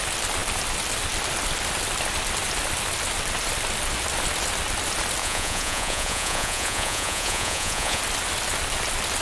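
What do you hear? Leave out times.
Steady rain falling on a yard, an even hiss of drops with no breaks, as picked up by an outdoor security camera's microphone on an almost windless night.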